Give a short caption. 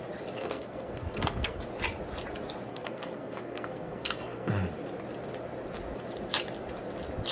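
Close-miked eating: lips smacking and mouth sucking and gnawing meat off sticky chicken wing bones, with many short wet clicks scattered throughout. A faint steady hum runs underneath.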